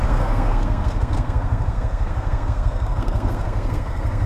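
Honda Hornet 2.0 motorcycle's single-cylinder engine running at low speed as the bike slows to a stop, a steady low rumble.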